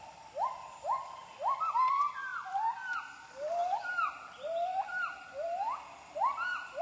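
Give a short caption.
Wild animals calling over a steady high insect drone.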